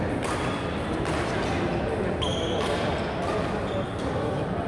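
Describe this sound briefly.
Badminton rackets striking a shuttlecock in a series of sharp hits during a doubles rally, with brief shoe squeaks on the court floor, in a large echoing sports hall full of other players' voices.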